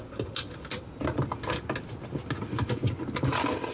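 Clicks and taps of metal and plastic parts handled on a Krasnogorsk-1 16mm camera as the inner plate of its film chamber is worked loose and lifted out. There are two sharp clicks about half a second and a second in, then lighter ticks and a brief scraping near the end.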